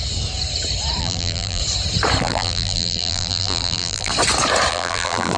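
A snakehead (murrel) striking a topwater frog lure: water splashing that builds over the last second or two, over steady insect chirping.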